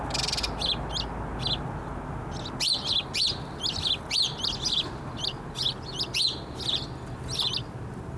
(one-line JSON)
{"title": "Reading, UK - Twelve Sparrow Nestboxes", "date": "2017-05-02 10:32:00", "description": "Your common or garden House Sparrows are now having a bit of a hard time in the UK as so many people have decked their gardens, or generally 'tidied-up' too much, thus depriving these loveable little birds of not only their natural food sources but a lovely bit of bare ground to have a dust bath in, to get rid of all those pesky parasites. I have put up 12 nest boxes on the back of my house, either side of a second storey sash window and at the moment 11 are occupied. This recording is made using two lavalier mics (Sony 77bs) into a Sony M10, placed either side of the exterior windowsill, this is not ideal as there is a 'gap' in the stereo image as you will hear, ...... I also have very understanding neighbours!", "latitude": "51.45", "longitude": "-0.97", "altitude": "40", "timezone": "Europe/London"}